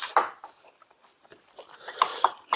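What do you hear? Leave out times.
Eating sounds at the table: a wooden spoon and chopsticks clicking against ceramic bowls, with slurping.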